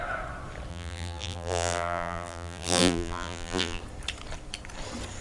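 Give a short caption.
Eating spicy ramen noodles in broth: a run of short slurps and chewing, with a metal spoon and chopsticks clinking and scraping against the plate.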